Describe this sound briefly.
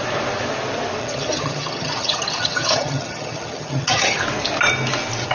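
Water being added to a pan of peas, potatoes and minced mutton and stirred in with a spatula.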